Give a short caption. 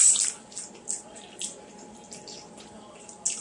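Close-miked eating sounds: wet chewing of rice and gravy with irregular sharp mouth clicks and smacks.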